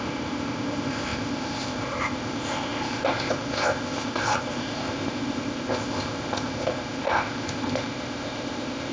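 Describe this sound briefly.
A hard plastic accessory case being handled and turned over: scattered light clicks and taps of the plastic and the metal-shanked bits in it.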